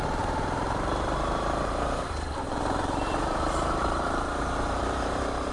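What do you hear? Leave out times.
Riding a motorbike through town traffic: a steady engine and road rumble.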